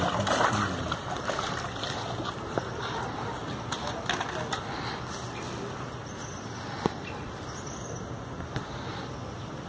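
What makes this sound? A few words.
fish splashing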